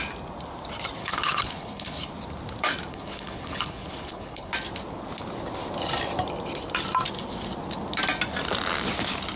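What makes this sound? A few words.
tarp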